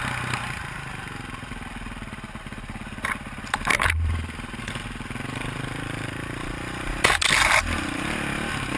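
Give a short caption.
KTM dirt bike's engine running on a rough dirt trail, its revs rising and falling.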